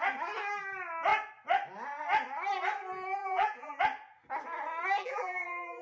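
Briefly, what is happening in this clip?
Huskies howling and 'talking' at each other: long wavering calls that slide up and down in pitch, broken by short barks and yips, going almost without pause.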